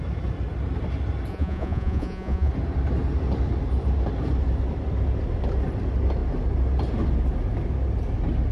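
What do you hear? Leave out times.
A 1940 EMD E5A diesel-electric passenger locomotive and its stainless-steel passenger cars passing close by, wheels clicking over the rail joints.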